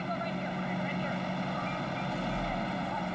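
Steady drone of an idling emergency vehicle's engine, with faint voices behind it.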